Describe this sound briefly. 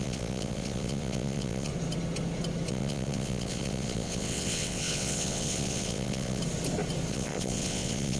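Heavy diesel engine idling steadily, with a few brief louder swells as vehicles pass close by.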